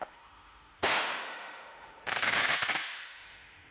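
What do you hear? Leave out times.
Consumer fireworks bursting in the sky.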